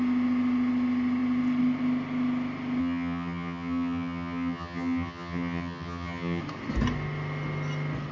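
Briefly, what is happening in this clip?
Press brake bending steel plate.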